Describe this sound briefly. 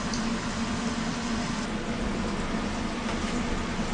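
Steady low hum with a constant hiss from a kitchen appliance running.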